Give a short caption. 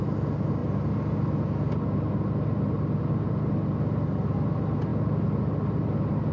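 Truck engine running, heard from inside the cab as the truck rolls slowly forward.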